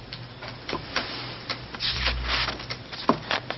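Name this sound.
clicks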